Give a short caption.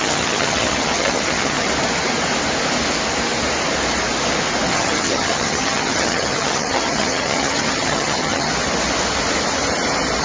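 Steady rushing of fast-flowing floodwater and rain.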